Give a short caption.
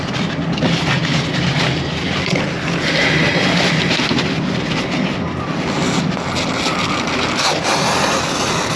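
Paper towel rustling against a window frame with a few sharp clicks.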